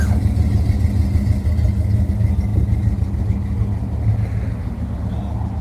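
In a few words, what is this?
car engine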